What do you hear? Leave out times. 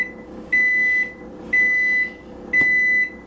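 Hamilton Beach microwave oven: its running hum in two short spells while keypad beeps sound at each button press.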